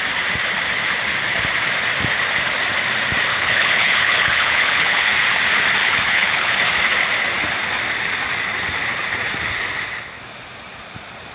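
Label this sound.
creek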